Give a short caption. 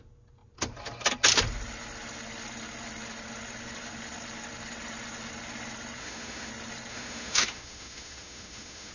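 Vinyl record surface noise between songs.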